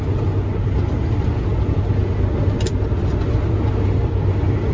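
Steady engine drone and road noise inside the cab of a 2019 International ProStar semi truck cruising at highway speed.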